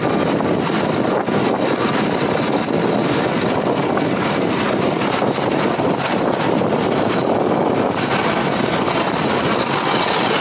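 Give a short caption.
Steady road and wind noise of a moving vehicle.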